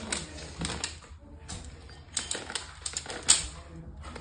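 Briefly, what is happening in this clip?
Plastic twisty-puzzle cube being turned rapidly by hand: a quick, irregular run of clicks and clacks as its pieces turn and snap into place.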